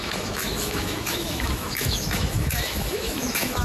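Footsteps on pavement as someone walks along a street, a run of short sharp steps over a low steady rumble of street noise; near the end a short low cooing call.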